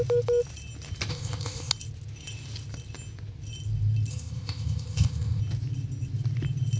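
Small bell on a cat's toy jingling and clicking as a kitten bats and bites it. Near the start come four short pitched tones in quick succession, and from about halfway a low steady rumble grows louder.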